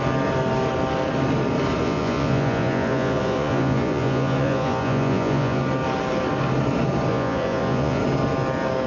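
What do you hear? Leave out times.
CNC oscillating-knife cutting machine running as it cuts EPE foam: a steady machine drone.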